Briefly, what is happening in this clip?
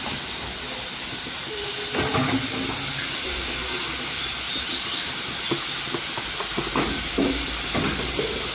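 Grated garlic and carrot sizzling in margarine in a pot, with a spoon stirring and scraping the pan bottom in frequent short strokes.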